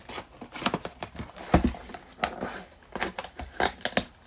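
A shrink-wrapped cardboard trading-card box being slit open with a blade and handled: irregular clicks and scrapes of plastic wrap and cardboard, with a thump a little under two seconds in.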